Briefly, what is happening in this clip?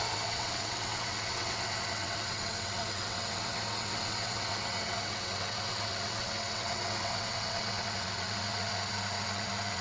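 Four-bucket milking machine's vacuum pump and single-phase electric motor running steadily.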